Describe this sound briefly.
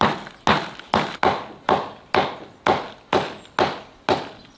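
A woven plastic sack rustling and crackling as it is handled.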